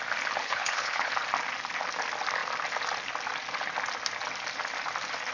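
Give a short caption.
Battered chicken pieces deep-frying in a pot of hot oil: a steady, dense sizzle full of small crackles. This is the first fry of double-fried Korean market chicken, the meat still pink and undercooked inside.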